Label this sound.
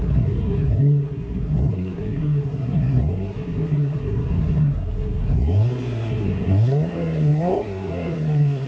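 car engine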